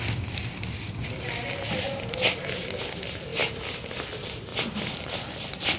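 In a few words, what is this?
footsteps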